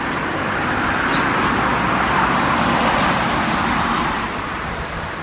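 Helicopter passing overhead: a rushing engine and rotor noise with a low hum beneath, swelling to its loudest about halfway through and then fading away.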